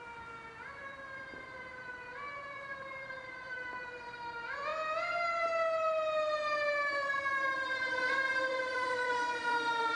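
Fire engine's Federal Signal Q2B mechanical siren. It is wound up in short rises and left to coast down in pitch between them, with one big wind-up about five seconds in followed by a long falling wail. It grows louder as the engine approaches.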